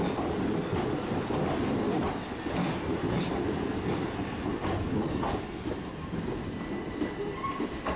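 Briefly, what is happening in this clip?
Southern Class 377 electric multiple unit pulling out of the platform and running past, its wheels clicking over rail joints.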